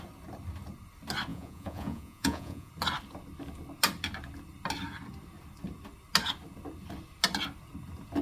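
Metal spoon knocking and scraping against a frying pan while stirring sliced pumpkin, sharp irregular clicks about once a second.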